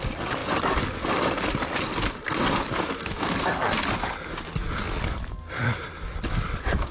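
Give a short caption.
Sur-Ron electric dirt bike climbing over rocks: tyres crunching and scraping on loose stone, with many knocks and rattles from the bike.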